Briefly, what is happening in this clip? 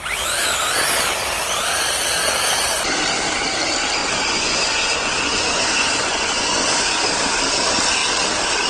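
WLtoys A979-B RC monster truck's electric motor whining up and down in pitch as it speeds up and slows, over the scrabble of its tyres on fine gravel.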